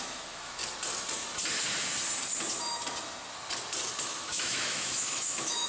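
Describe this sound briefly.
Automatic connector assembly machine running: a continuous mechanical clatter.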